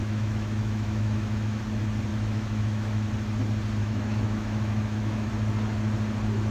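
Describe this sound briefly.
Steady low hum with an even hiss from a kitchen appliance running.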